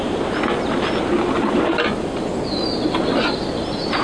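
Rustling and a few scattered clicks and knocks as a Swedish military M39 backpack is handled, the loudest cluster about halfway through. A bird gives a short high whistle a little after the middle.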